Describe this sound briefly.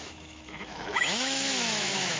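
The RC camera blimp's propeller motors running close to the microphone, a steady buzzing drone.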